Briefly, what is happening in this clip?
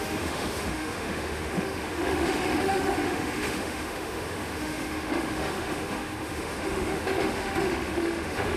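Demolition machine working on a concrete building: a steady rumble from its engine and hydraulics, with creaks and irregular knocks of breaking concrete.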